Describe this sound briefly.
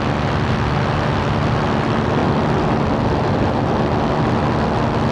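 CGS Hawk ultralight's engine and propeller running at steady power, an even drone that holds one pitch, under a thick rush of wind noise.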